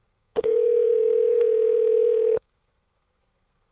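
Telephone ringback tone of an outgoing call: one steady two-second ring, starting about half a second in and cutting off sharply, the sign that the called phone is ringing.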